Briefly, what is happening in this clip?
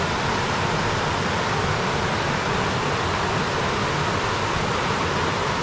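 Waterfall rushing steadily, an even hiss of falling water that does not change.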